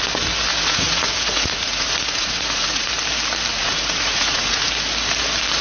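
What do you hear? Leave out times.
Steak sizzling on a charcoal grill: a steady hiss with scattered pops and crackles.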